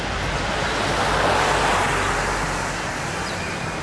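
Steady outdoor background noise with a low rumble, swelling a second or two in and then easing off.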